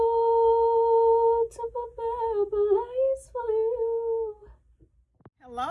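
A woman singing solo and unaccompanied: one long steady note held for about two seconds, then a few short wavering phrases that end about four and a half seconds in, followed by a brief silence.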